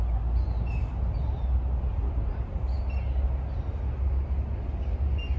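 Small songbirds chirping in the trees: short, high chirps and twitters scattered through the whole stretch, several a second at times, over a steady low rumble.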